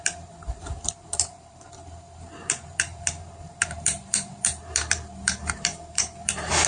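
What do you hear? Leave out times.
Buttons on a four-button RF keyfob remote (2262-encoder transmitter) being pressed over and over: sharp single clicks at irregular intervals.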